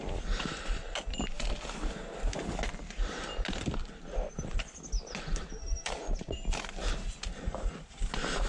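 Trekking pole tips clacking against the rocks of a stony trail, mixed with boots stepping and scuffing on stones as a hiker climbs: irregular sharp clicks, roughly one or two a second.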